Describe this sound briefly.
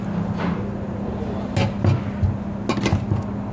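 Hard knocks of a metal spice shaker and a ceramic bowl being set down and moved on a stainless-steel counter.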